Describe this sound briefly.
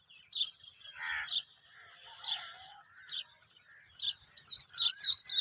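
Small birds chirping and calling, with several rapid trills of high repeated notes.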